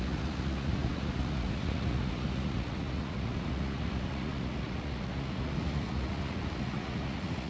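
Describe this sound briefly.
Ocean surf breaking on a sand beach, with wind buffeting the microphone.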